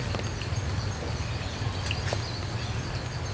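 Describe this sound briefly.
Outdoor ambience.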